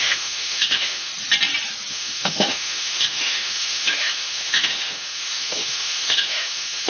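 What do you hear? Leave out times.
Sliced shallots and garlic sizzling in hot oil in a steel wok, with a steady hiss, while a metal spatula stirs them, scraping and clinking against the pan again and again.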